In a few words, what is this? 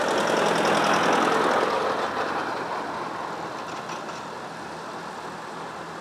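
tractor engine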